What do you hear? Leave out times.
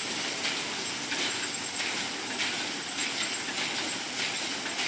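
Matoba double-head saddle-stitching (pinning) machine running, its stitching heads and conveyor clattering in a steady, repeating rhythm, with short hissing bursts among the strokes.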